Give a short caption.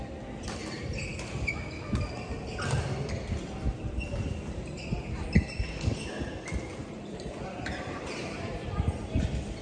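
Busy indoor badminton hall: frequent short, sharp knocks from rackets hitting shuttlecocks and from players' footwork on the courts of several games, with people's voices in the background.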